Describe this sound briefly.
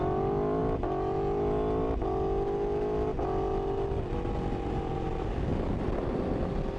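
Aprilia RSV4's V4 engine through an SC-Project full exhaust system, heard from the rider's seat.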